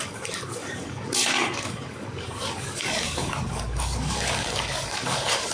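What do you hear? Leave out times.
A plastic courier mailer bag being pulled and torn open by hand, crinkling and rustling.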